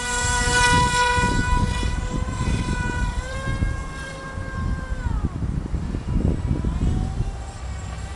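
Electric motor and propeller of a small foam RC flying wing whining at a steady pitch, rising about three seconds in, dropping back about two seconds later and rising again near the end as the throttle changes. A low, uneven rumble lies under it.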